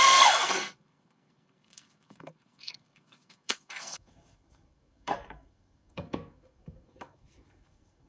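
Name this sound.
electric motor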